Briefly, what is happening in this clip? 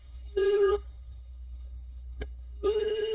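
Metal detector giving two steady beeps on a buried target as the coil sweeps over it.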